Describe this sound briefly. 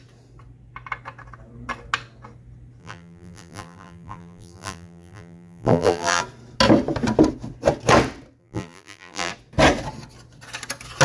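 Fingerboard ramp pieces handled on a tabletop: clusters of knocks, clicks and scrapes as they are set down and slid into place, with quiet pauses between. A faint low hum runs underneath.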